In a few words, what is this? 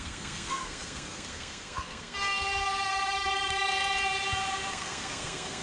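train horn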